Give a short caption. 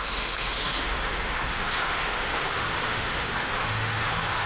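Steady, even hiss of swimming-pool water.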